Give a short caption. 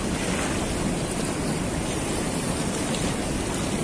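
Steady rush of fast, turbulent river water churning below a weir's gates.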